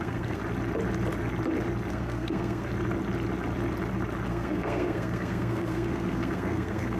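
Squid adobo sauce simmering hard in a frying pan, bubbling and crackling steadily with a few louder pops, as the sauce boils down toward dry.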